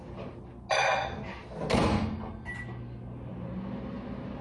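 Microwave oven being started: a clatter about a second in, the door shut with a loud bang about two seconds in, a short beep, then a low steady hum as the oven runs, heating a cup of milk and chocolate.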